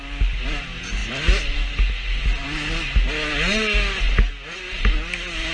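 Motocross bike engine revving up and dropping back several times as the rider accelerates and shifts along a dirt track, with heavy wind buffeting on the helmet camera and scattered thumps from the ride.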